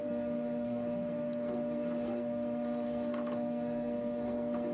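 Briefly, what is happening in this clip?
Steady electrical hum made of several fixed tones, with faint scattered clicks and taps from small pieces being handled on the board.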